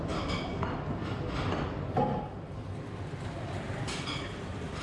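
Restaurant table noise: a steady low rumble with several sharp clinks of tableware.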